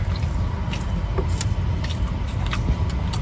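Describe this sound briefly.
Steady low rumble of a car's cabin, with scattered small clicks and rustles from hands and paper wrapping as people eat chole kulcha.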